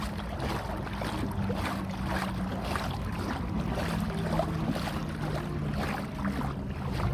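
Stream water splashing and lapping irregularly as a trout swims and thrashes inside a hand-held scoop net in shallow water.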